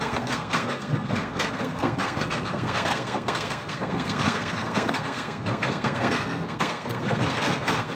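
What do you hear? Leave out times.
Hydraulic excavator grinding a grapple-load of eucalyptus logs against a steel debarking frame, a continuous crunching and cracking of wood with many sharp knocks as the bark is stripped, over the excavator's diesel engine running.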